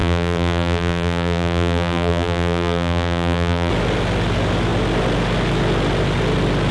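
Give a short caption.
Avro Lancaster's Rolls-Royce Merlin V12 engines running on the ground, a steady propeller drone with a rushing wash.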